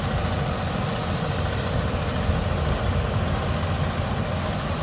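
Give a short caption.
Massey Ferguson 4707 tractor's diesel engine running steadily under load while it pulls a disc harrow across a sandy field.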